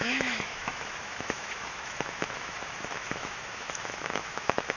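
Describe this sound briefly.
Steady rain falling on leaves and wet ground, with scattered close drop taps.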